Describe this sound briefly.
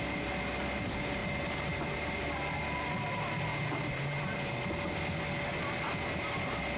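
Steady mechanical drone with a constant high whine and a lower hum over a low rumble, from a machine running without change.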